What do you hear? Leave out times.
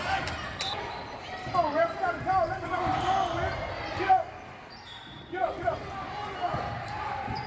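Basketball dribbled on a hardwood gym floor during play, with players' and spectators' shouts and calls echoing in the large gym.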